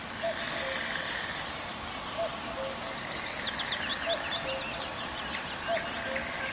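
Birdsong: a common cuckoo calling its low two-note 'cuck-oo' again and again, while a songbird sings a fast run of high notes that falls in pitch in the middle.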